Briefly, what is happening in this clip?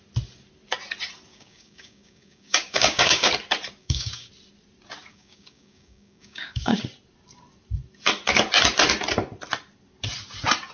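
A deck of oracle cards being shuffled by hand.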